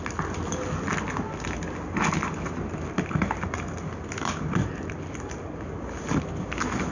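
Scissors snipping through the packing tape and plastic wrapping of a parcel, with irregular crinkling and crackling as the wrapping is handled; a sharp snap about four and a half seconds in is the loudest sound.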